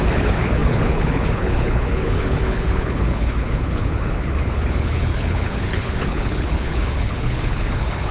Environmental sounds, Traffic Sound, Binaural recordings, Zoom H4n+ Soundman OKM II